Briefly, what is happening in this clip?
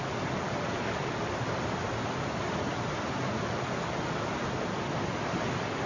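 River water rushing over a low rock ledge into a pool, a steady, even rush with no breaks.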